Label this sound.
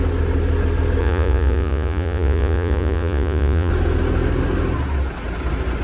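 truck engine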